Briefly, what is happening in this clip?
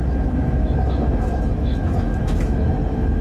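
Freight train running at speed, heard from the locomotive cab.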